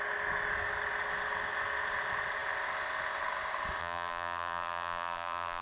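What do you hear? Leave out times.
APQS Turbo Bobbin Winder's electric motor running steadily, spinning a bobbin as thread winds onto it: an even whir with several steady tones.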